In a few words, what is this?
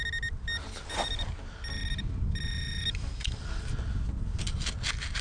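pinpointer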